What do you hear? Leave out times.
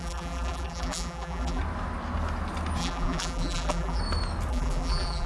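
Young German Shepherd puppies squeaking while nursing.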